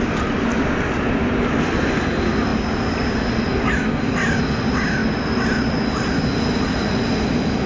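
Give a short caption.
Crows and rooks calling as a flock flies off from the roost, set against a loud, steady city rumble with a low hum.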